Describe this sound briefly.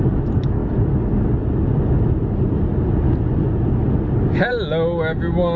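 Steady road and engine noise inside a car cruising at highway speed.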